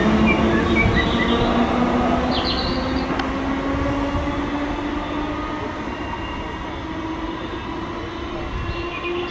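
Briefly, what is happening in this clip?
Electric multiple unit train accelerating away: its traction motor whine rises gently in pitch while the train's sound fades steadily into the distance.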